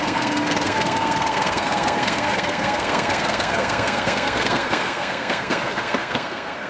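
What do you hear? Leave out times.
Two coupled class 751 diesel locomotives, both running without exhaust silencers, with their engines working.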